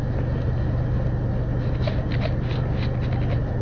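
Steady low hum inside a parked car's cabin, with a few faint ticks about two seconds in.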